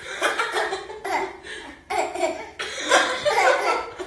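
A baby boy laughing in four high-pitched bursts, about one a second, the last one the longest.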